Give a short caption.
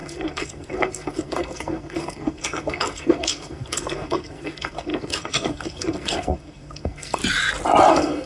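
Mouth sounds of eating: chewing and biting into chicken sausage and cheese buldak ramen noodles, with soft, irregular wet clicks.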